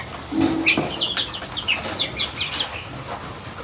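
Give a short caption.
Young chickens, a mix of Cornish cross meat birds and egg layers, peeping softly while they feed: many short, high chirps scattered throughout.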